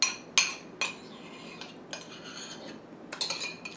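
Metal spoon clinking against and scraping a ceramic soup bowl while the last of the soup is spooned up. There are several sharp clinks with a brief ring, a longer scrape about two seconds in, and a quick run of clinks near the end.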